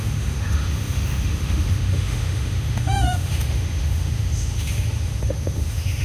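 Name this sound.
monkey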